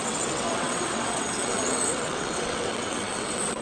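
Steady background noise of a large indoor exhibit hall: a continuous even hiss with faint voices in the distance.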